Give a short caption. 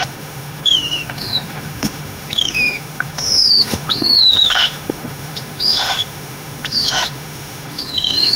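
Cockatiel chicks in a nest box giving many short, high squeaky chirps.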